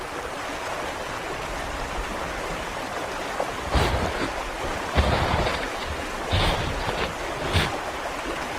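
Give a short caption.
Steady rushing of a flowing stream.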